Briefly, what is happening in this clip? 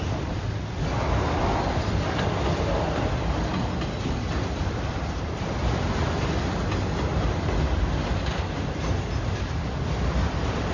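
Loaded autorack freight cars of a long CSX train rolling past, a steady rumble of wheels on rail with clickety-clack at the joints.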